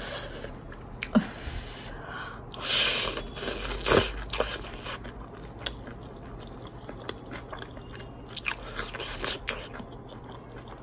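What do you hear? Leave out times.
Close-up eating of noodles and chili chicken: chewing and slurping noodles, with occasional clicks and scrapes of a plastic fork and spoon in the tray.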